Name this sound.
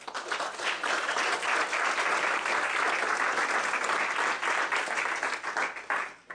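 applause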